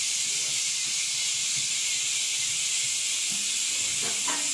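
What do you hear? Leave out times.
A steady, loud hiss.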